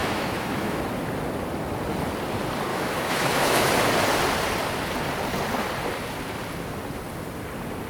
Imowzod, Ponso no Tao - In the beach
sound of the waves, In the beach
Zoom H2n MS +XY
Lanyu Township, Taitung County, Taiwan, 29 October 2014, 17:04